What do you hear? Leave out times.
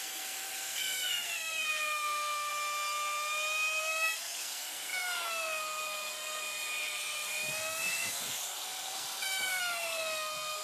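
Handheld DongCheng plunge router whining at full speed while cutting a series of parallel grooves across a wooden board; its pitch sags each time the bit bites into the wood and recovers between passes.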